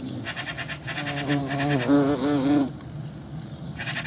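European hornets buzzing at a wooden nest box, a low steady hum with a louder buzz that wavers in pitch for about two seconds in the middle. A rapid high-pitched chirring runs in the background through the first three seconds.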